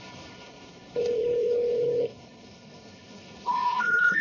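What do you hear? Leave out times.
Telephone call tones.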